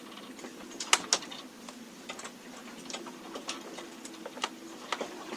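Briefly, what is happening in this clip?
Inside a sailboat during a storm: a steady low drone that wavers in pitch, with many scattered ticks, clicks and creaks from the boat's fittings.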